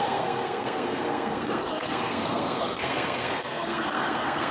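Badminton play in a large indoor sports hall: several sharp racket-on-shuttlecock hits and short high squeaks of shoes on the court floor, over a background of voices.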